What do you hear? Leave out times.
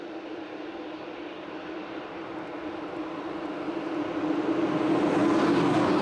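A Rhaetian Railway Ge 4/4 II electric locomotive hauling a train of coaches approaches and passes.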